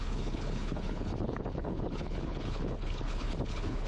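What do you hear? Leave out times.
Wind buffeting the microphone over the steady low rumble of the fire truck's engine running.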